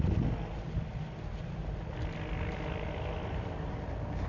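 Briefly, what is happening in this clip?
Wind buffeting the microphone in loud, uneven gusts while moving fast down a snowy ski slope.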